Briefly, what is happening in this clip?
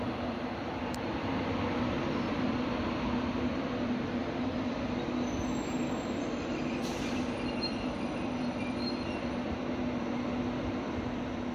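Class 91 electric locomotive moving slowly through the station with its Intercity 225 train: a steady electric hum over the rumble of wheels rolling on the rails.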